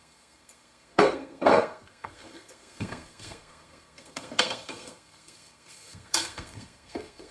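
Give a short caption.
Kitchen bowls and utensils handled on a countertop.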